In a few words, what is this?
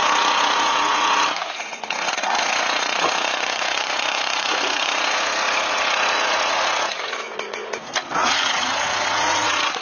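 jackhammer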